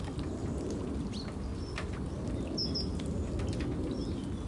Ford, Laverstock, UK - 024 Birds and rain
Salisbury, UK